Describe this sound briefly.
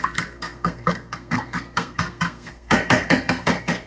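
A whisk beating a bowl of liquid wet ingredients.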